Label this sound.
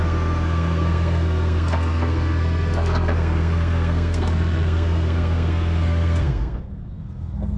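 race car engine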